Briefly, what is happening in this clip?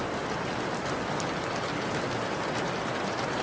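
Steady rain.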